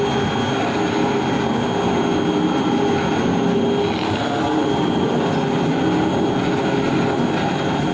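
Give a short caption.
Hand-held immersion blender running steadily in a stainless steel bowl, blending milk, eggs and sugar into crêpe batter.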